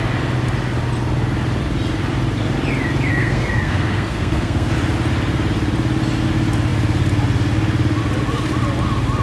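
Steady low engine hum, with three short high falling chirps about three seconds in.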